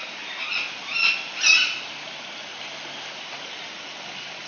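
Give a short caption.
Steady rush of running water.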